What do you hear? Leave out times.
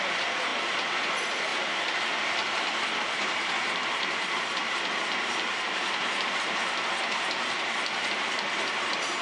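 Biscuit production and packaging line machinery running: conveyors and a flow-wrap packing machine make a steady mechanical clatter with dense, rapid ticking.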